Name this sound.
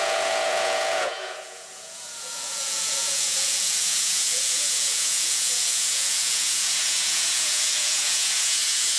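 steam locomotive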